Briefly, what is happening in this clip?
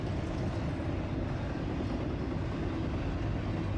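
Freight train of double-stack container well cars rolling past steadily, steel wheels running on the rails.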